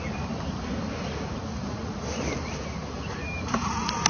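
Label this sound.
bird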